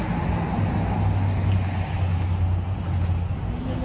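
Motor vehicle engine running with a steady low hum, strongest through the middle, over outdoor traffic noise.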